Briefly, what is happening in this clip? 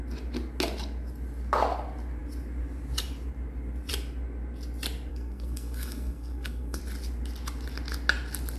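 Hands handling slime and small plastic pieces, with scattered light clicks and taps over a steady low hum.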